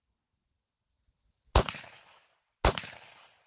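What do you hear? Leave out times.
Three shots from an M1A semi-automatic rifle.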